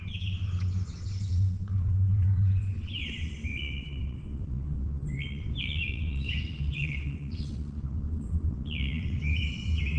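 Songbirds singing, short high phrases of quick stepped notes coming in bursts every few seconds, with some overlapping, over a steady low hum.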